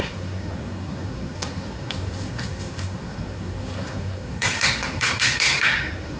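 A quick run of about seven sharp clicks or slaps over a little more than a second, over a low steady hum, with a few fainter ticks earlier.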